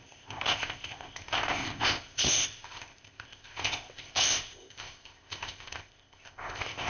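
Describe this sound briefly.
Steel E and I laminations of a step-up transformer core being pried and knocked loose with a thin blade: irregular sharp metallic clicks and taps, with several louder strikes.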